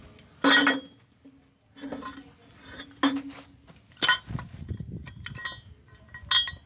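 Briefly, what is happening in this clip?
Steel wrench clinking against the bolts and steel guard of an excavator's track undercarriage during a chain guard repair: a handful of sharp metallic clinks, each ringing briefly.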